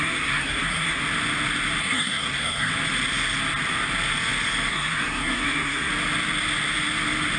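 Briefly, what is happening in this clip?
Ski-Doo MXZ 600 XRS snowmobile's 600 cc two-stroke engine running under way, its pitch drifting slowly up and down, over a steady hiss.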